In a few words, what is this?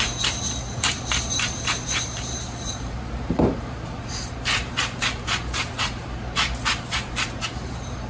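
pepper grinder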